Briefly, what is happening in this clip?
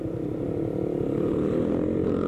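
Motorcycle engine running while riding, with road and wind noise.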